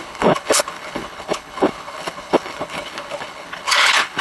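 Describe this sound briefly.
Irregular short metal clicks, taps and scrapes as the rusty steel vise parts and base of a cut-off saw are handled and taken apart by hand, with tools set down on the bench.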